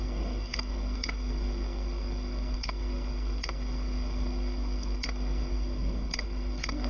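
Computer mouse button clicking about eight times at irregular spacing, often in close pairs, over a steady low hum.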